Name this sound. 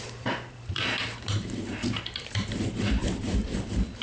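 brayer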